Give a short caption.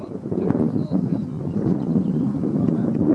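Wind buffeting the microphone in a steady, fairly loud rush with irregular knocks and flutters, and indistinct voices underneath.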